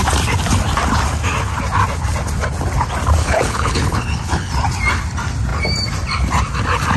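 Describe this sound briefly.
XL American Bully dogs and puppies play-wrestling on grass: panting, scuffling and short dog noises, uneven in loudness.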